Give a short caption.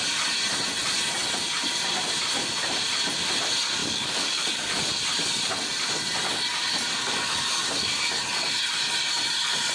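Small industrial saddle tank steam locomotive running along the line, heard from close up on its own running board: a steady hiss of steam over the rumble and clatter of the engine and its wheels on the rails.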